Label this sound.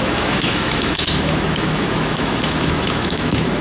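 plastic clicks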